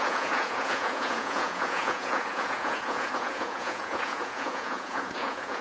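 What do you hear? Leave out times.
Audience applauding.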